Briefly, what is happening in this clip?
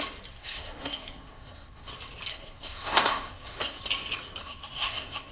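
Venetian blind slats clicking and rattling lightly against each other as a cord is threaded down through them by hand, with soft rustles of the cord being pulled.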